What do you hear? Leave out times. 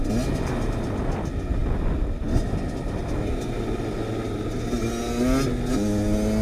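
Kawasaki KX85 two-stroke single-cylinder dirt bike engine heard from onboard.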